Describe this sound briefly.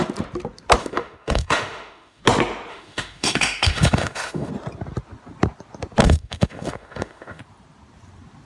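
Hatchet chopping into a wooden 4x4 beam.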